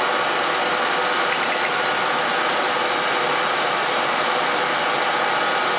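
Metal lathe running steadily, its spindle and gearbox giving a steady whirring drone with a held whine. A few light clicks come about one and a half seconds in.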